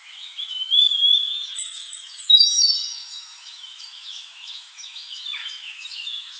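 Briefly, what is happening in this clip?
Songbirds singing.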